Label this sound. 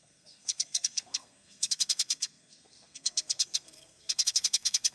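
sparrow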